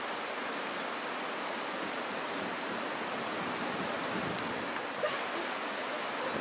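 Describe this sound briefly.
Fast river running over rocks and rapids: a steady, loud rush of white water.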